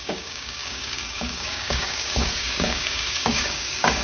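Stir-fried squid and vegetables being tossed with spatulas in a wok, with short scraping strokes against the pan roughly every half second starting about a second in. Under them the still-hot pan keeps up a steady sizzle after the heat is off.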